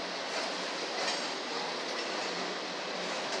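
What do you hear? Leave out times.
CSX autorack freight cars rolling past close by: a steady rush of steel wheels on rail, with occasional faint clacks.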